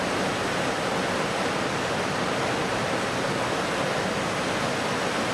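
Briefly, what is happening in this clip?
Steady rushing of water jets spraying over gutted fish in a stainless-steel washing trough, mixed with the noise of the processing line.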